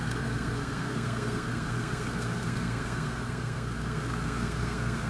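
Semolina mushabak dough frying in a pan of hot oil, a steady sizzle as fresh dough is piped in, over a steady low mechanical hum.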